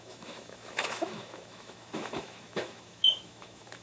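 Scattered movement and handling noises: a few soft rustles and light knocks, then one sharp click with a brief high ring a little after three seconds in.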